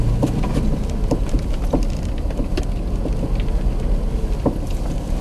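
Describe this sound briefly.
Steady low rumble of strong wind buffeting a car in a snowstorm, with wind-driven snow ticking on the window now and then.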